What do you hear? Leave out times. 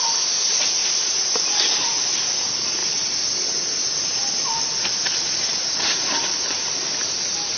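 Steady high-pitched drone of forest insects.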